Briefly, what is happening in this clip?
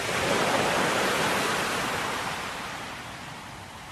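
Rushing outdoor ambient noise with no steady tone, swelling and fading.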